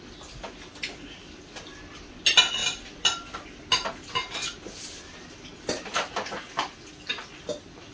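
Cutlery clinking and scraping on dinner plates as several people eat: faint scattered clicks, bunched about two seconds in and again around six seconds in.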